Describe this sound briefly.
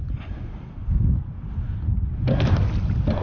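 Electric RC catamaran running on the water on a 12-cell battery setup.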